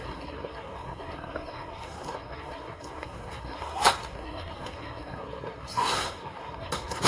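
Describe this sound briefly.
Pork in sauce bubbling steadily in a pan.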